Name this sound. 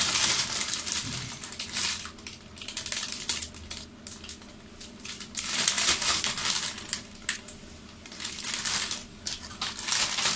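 plastic bag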